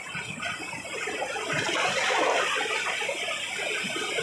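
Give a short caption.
Sea waves washing and splashing against shoreline rocks, surging in several swells.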